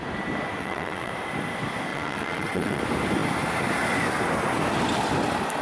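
Steady city street traffic noise with wind buffeting the microphone, and a faint high steady whine through the first four seconds.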